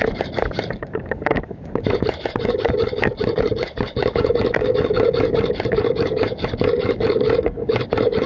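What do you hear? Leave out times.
Airsoft electric gun (AEG) firing long full-auto bursts: a fast rattle of shots over a steady motor whine.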